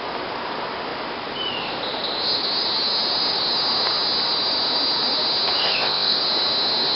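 A steady high-pitched chorus of insects, growing louder about two and a half seconds in, over a faint background hiss.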